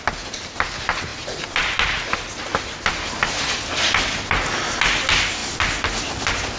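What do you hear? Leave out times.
Chalk tapping on a blackboard as words are written out.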